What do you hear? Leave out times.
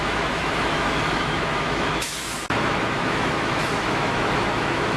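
Fire apparatus diesel engines running hard to drive the pumps, a loud, steady rumble under the hiss of water from hose streams.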